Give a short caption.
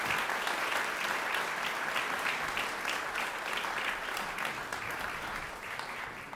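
Audience applauding: many hands clapping, starting at once, holding steady.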